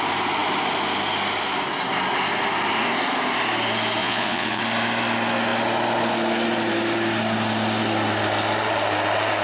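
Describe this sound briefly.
Traffic noise dominated by a Hino dump truck's diesel engine and other passing vehicles.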